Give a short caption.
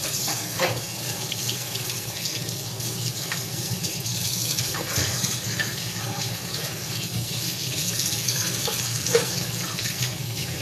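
Kitchen tap running into a sink while dishes and pans are washed, with scattered clinks and knocks of crockery and metal.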